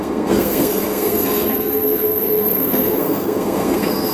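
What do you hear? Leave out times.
Train running along curving track.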